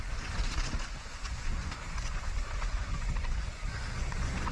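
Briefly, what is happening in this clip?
Wind buffeting a GoPro's microphone as a mountain bike descends a wet, rough trail, with the bike rattling continuously over the ground.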